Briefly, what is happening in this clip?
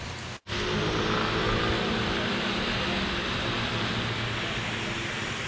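Road traffic: a motor vehicle's engine hum passing, its pitch drifting slightly down, over steady outdoor noise.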